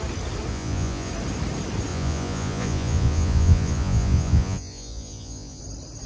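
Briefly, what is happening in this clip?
Steady high-pitched chirring of insects.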